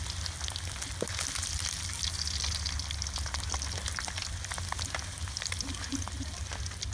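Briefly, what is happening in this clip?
Fish frying in hot oil: a steady sizzle scattered with many small crackling pops, over a low rumble.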